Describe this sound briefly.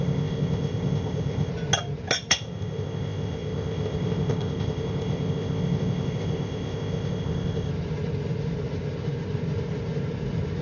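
A wooden spatula tapping and scraping in a non-stick frying pan.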